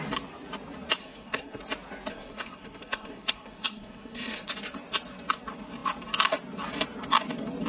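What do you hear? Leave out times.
Close-miked chewing and lip-smacking as a person eats roast pork and rice: a stream of quick, irregular wet mouth clicks.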